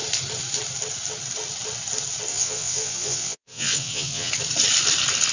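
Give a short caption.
Dahi vadas, balls of urad and moong dal batter, sizzling in hot oil in an aluminium kadhai on low heat: a steady hiss with light crackling.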